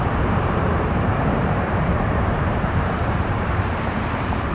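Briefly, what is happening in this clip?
Distant jet engines of a Boeing 737 on its landing roll.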